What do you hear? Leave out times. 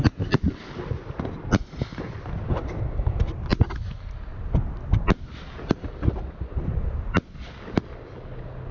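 Fireworks going off one after another.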